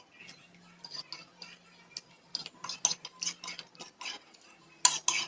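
Metal fork scraping and clicking against a plate while the last noodles are scooped up: faint, scattered scrapes and clinks, with a louder cluster near the end.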